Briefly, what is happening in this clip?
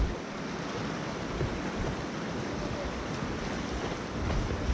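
Rushing whitewater of a fast river heard from a kayak running rapids, a steady roar with paddles splashing and a few low knocks, with wind buffeting the camera's microphone.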